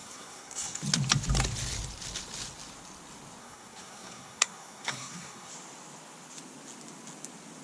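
Rustling and knocking as a person moves about and handles things beside a campfire, loudest a second or two in, then two sharp clicks about half a second apart near the middle.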